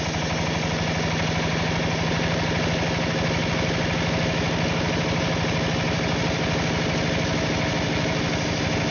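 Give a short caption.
A band sawmill running steadily, its band blade cutting through a large log with a high hissing rasp over the machine's steady hum.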